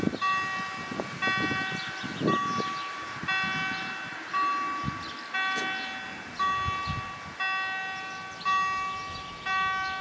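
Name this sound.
level crossing bell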